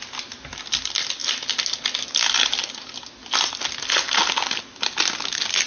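Silver foil wrapper of a Topps Museum Collection card pack being torn open and crinkled by hand, in uneven bursts of crackling with short pauses between them.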